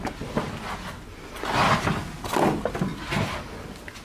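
Handling noise as the handheld camera is moved about: a soft rustle swelling about two seconds in, then a sharp knock, the loudest sound, with a smaller knock just after.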